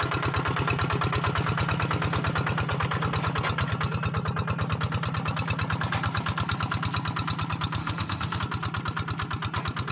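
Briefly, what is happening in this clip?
Kubota RD 85 single-cylinder diesel of a hand tractor running steadily under load while pulling a moldboard plough through dry field soil.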